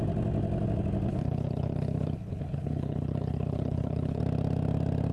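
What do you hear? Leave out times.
2016 Harley-Davidson Forty-Eight's 1200 cc V-twin running loud through a newly fitted aftermarket muffler under way. The pitch rises under throttle and breaks off briefly several times, as at gear shifts.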